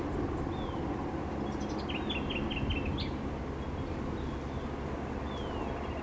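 Birds calling over a steady low rumble: a few short descending whistles, and a quick run of chirping notes about one and a half to two and a half seconds in.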